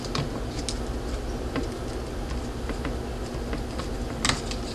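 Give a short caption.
Small, irregular clicks and taps of fingers handling the open iPod's plastic and metal parts while pulling its 1.8-inch SSD back out of the connector.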